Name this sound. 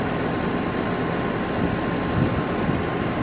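machinery hum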